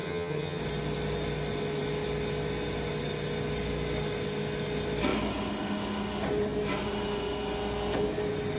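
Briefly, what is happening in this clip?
Hydraulic power unit of an iron-chip briquetting press running with a steady hum while the ram presses metal chips in the hopper.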